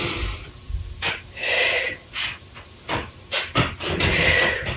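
A woman's faint paced breathing: three long airy breaths through the mouth during Pilates single-leg circles, with a few soft clicks between them.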